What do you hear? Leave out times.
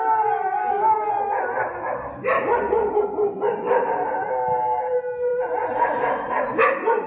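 A pack of dogs howling together, several long drawn-out howls overlapping at different pitches and slowly sagging in pitch.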